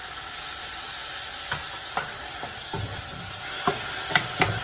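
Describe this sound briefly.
Chopped tomatoes sizzling steadily in butter with onion and ginger-garlic in a stainless steel saucepan.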